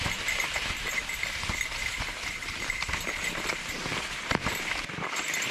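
Kicksled runners sliding over packed snow, with crunching footfalls in the snow; the low rumble drops away about four and a half seconds in as the sled slows down.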